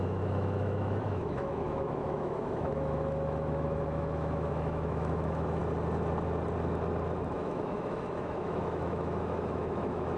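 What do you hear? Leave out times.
Honda Gold Wing motorcycle engine running steadily while cruising, under a haze of road and wind noise.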